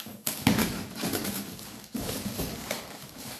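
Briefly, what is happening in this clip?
Brown paper wrapping and cardboard boxes being handled while kitchenware is unpacked: irregular bursts of paper rustling and crackling with occasional knocks.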